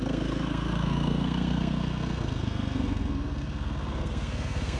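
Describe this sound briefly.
Dirt bike engine running under load on a trail, its revs rising and falling again and again as the throttle is opened and closed.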